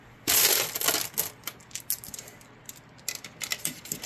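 UpLULA magazine loader being worked on a 9mm Glock magazine: plastic clicking and brass cartridges clinking. A louder rattle of metal and plastic comes about half a second in, then a run of sharp clicks.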